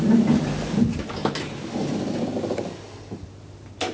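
Old Schlieren traction elevator running between floors, a rumbling mechanical noise with a few clicks. It eases off and goes quiet about three seconds in as the car comes to a stop.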